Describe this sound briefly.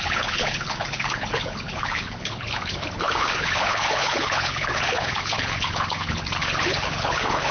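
Catfish splashing and thrashing in shallow water in a concrete tank as they are scooped up with a plastic basket.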